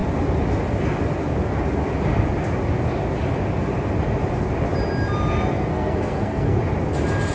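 Steady low rumble of a metro train, with a few faint short high-pitched tones about two-thirds of the way through.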